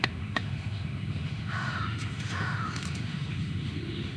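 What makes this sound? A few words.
hammer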